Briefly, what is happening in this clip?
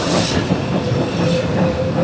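Electric tram running on street track.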